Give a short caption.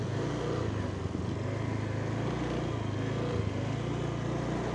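Motorcycle engine running steadily while riding, over a rush of wind and road noise.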